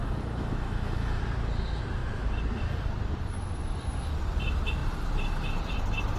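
Honda SH150i scooter's single-cylinder engine running steadily in slow, heavy city traffic, with the rumble of surrounding trucks and buses. Short high beeps sound twice about two and a half seconds in and then in a quick run of several beeps in the second half.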